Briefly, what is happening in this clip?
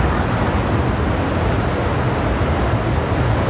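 The Ganges, swollen by monsoon rain, rushing through the gates of Bhimgoda Barrage: a steady, loud rush of turbulent white water with a low rumble underneath.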